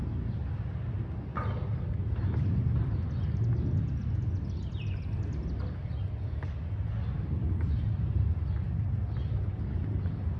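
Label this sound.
bird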